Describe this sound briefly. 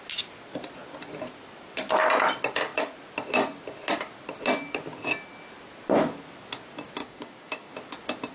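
Metal clicking and clattering from a worn, spring-damped clutch basket being worked by hand: its coil springs are pulled out and the worn hub knocks about against the loose inner plate and the alloy stops. The clicks come at irregular times.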